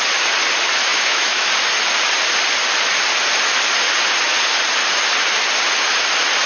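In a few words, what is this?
rocket engine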